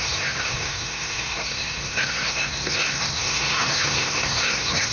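Chopped onions, pepper and garlic sizzling in hot coconut oil, a splash of water in the pan hissing off as steam, while a spatula stirs and scrapes them around the pan.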